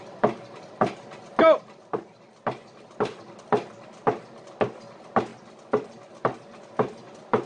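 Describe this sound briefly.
Racing wheelchair on a roller trainer in a sprint.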